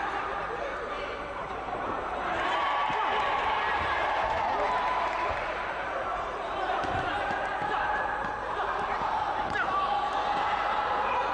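Voices in a boxing hall, calling out and talking without clear words, with a few dull thuds of gloved punches landing and one sharper smack about nine seconds in.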